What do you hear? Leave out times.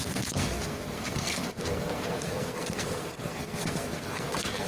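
Puppies scrambling and rustling on a plush dog bed and on the fur of an adult dog: irregular soft scuffs and small clicks.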